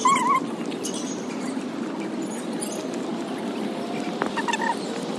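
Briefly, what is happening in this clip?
A dog whining and yelping in short, high, wavering calls.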